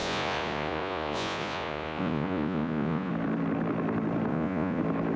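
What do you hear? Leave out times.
Battle sounds: rifle and machine-gun fire, several sharp shots over a dense rumble.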